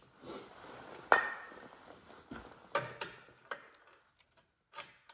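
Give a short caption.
Hands working over a vintage snowmobile with its engine silent.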